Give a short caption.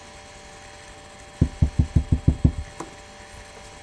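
A rubber stamp tapped repeatedly onto an ink pad to ink it up.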